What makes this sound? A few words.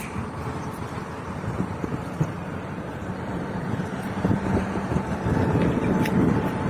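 reversing alarm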